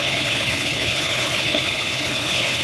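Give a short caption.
Electric hand mixer running at a steady speed, its beaters whisking eggs, sugar and vanilla in a plastic bowl for a sponge batter.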